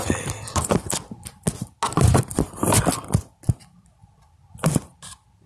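Handling noise from a phone held and moved right at its microphone: a run of clicks, knocks and rustles. About two-thirds of the way through it goes almost dead silent, broken by one more click.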